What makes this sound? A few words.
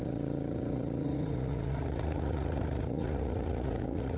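motorcycle exhaust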